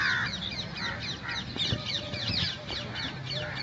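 Chorus of small birds chirping: many quick, high, falling chirps repeating throughout. One loud, harsh call comes in the first half second.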